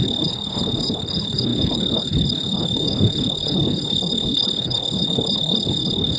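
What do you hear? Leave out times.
Crickets and other insects calling in dry grass: a steady high-pitched trill with a rapid pulsing trill beneath it.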